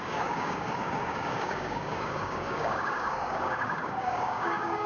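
Emergency vehicle siren sweeping up and down in pitch about three seconds in, then an air horn sounding a steady chord near the end, over the rumble of passing trucks.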